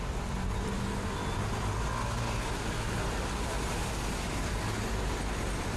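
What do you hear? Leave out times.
Road traffic.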